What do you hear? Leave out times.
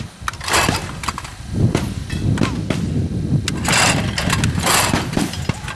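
Automatic clay trap machine loaded with carousels of clay targets working.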